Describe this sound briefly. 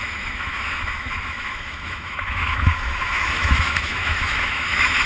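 Wind buffeting an action camera's microphone while skiing downhill, with the steady hiss of skis sliding over packed snow.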